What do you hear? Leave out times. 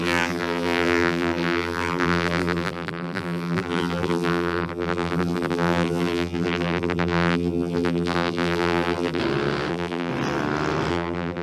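Several 190 cc minibike race engines revving hard as the bikes race past, overlapping, their pitch rising and falling again and again as the riders open the throttle and back off through the corners.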